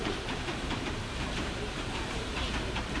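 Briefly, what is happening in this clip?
Bottling line machinery running: a steady mechanical din with a low hum and rapid, irregular clicking and clattering of plastic bottles.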